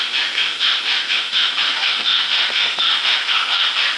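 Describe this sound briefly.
HO-scale DRG Class 44 steam locomotive model's DCC sound decoder playing steam exhaust chuffs through its small onboard speaker while the model runs.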